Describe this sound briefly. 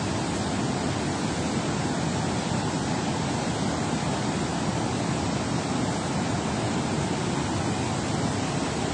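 Dam spillway tailwater rushing and churning in a steady, unbroken roar of falling and turbulent water.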